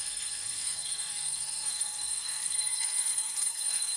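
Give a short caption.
Freight wagons of a passing container train, their wheels giving a steady high-pitched squeal of several tones held together.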